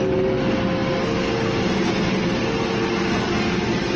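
iRobot Roomba j7+ robot vacuum running steadily as it cleans a thick shag rug, with one faint click about halfway through.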